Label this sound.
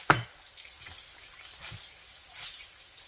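water drip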